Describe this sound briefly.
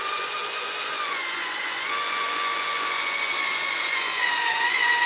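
Cordless drill-driver driving long wood screws through a door-lock bracket into a wooden door frame. The motor whines steadily.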